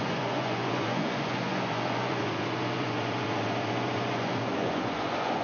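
Rebuilt Studebaker 289 V8 with a four-barrel carburetor, running on an engine dyno. It holds a steady note that changes and fades about four and a half seconds in.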